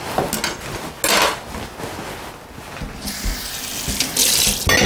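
Kitchen tap running into a sink, with a brief loud burst of noise near the end.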